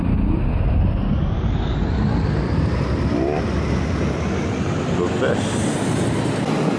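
Honda ADV 160 scooter's single-cylinder engine running at low speed in slow traffic, heard as a steady low rumble with road noise.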